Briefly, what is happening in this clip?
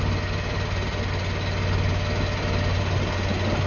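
Boat engine running steadily, a low, even hum heard from aboard the moving boat.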